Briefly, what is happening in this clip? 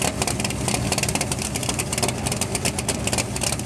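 Pro Street drag cars' big-block racing engines running loud and hard through burnouts at the starting line, a steady, fast crackling drone.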